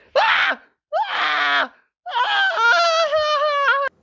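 A person wailing in a high, crying voice: three cries, two short ones and then a long, wavering one that breaks off at the end.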